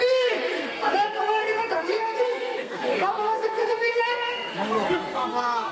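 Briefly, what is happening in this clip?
Speech only: stage actors' voices in dialogue, several overlapping at times.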